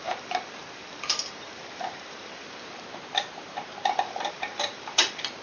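Scattered light metallic clicks and taps as a round cover is worked loose and pulled off the end of a Honda C70 cylinder head by hand, with a quick flurry of small clicks a little past halfway.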